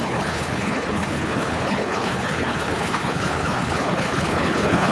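Steady street traffic noise with a low hum underneath, and a single click about three seconds in.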